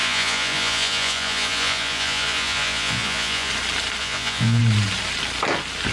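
Melted mozzarella cheese sizzling steadily on a hot electric griddle, with a brief low hum about four and a half seconds in and a sharp click just after.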